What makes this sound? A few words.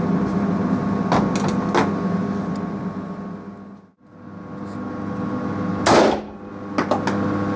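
pistol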